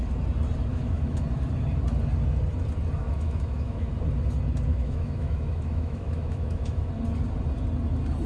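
Yutong ZK6126HG city bus running along the road, heard from inside the passenger cabin: a steady low engine and road rumble.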